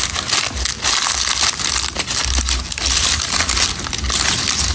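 Fresh and dried banana leaves crackling and rustling as hands fold and press them around a food parcel being wrapped for steaming, a dense run of quick crackles with soft low thuds of hands pressing the bundle.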